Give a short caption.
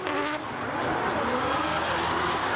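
Drift cars' engines revving up and down with tyres squealing as the cars slide sideways.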